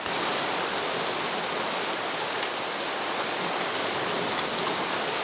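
Fast-flowing river rushing over rocks and rapids, a steady rush of water that gets a little louder about a third of a second in.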